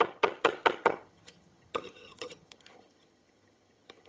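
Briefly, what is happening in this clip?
A wood chisel being struck to cut into an oak table edge: several single hard knocks.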